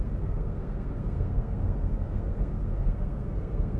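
Inside the cabin of a Mazda6 with the 2.2-litre SKYACTIV-D turbodiesel under gentle acceleration: a steady, quiet low hum from engine and road, with little diesel sound.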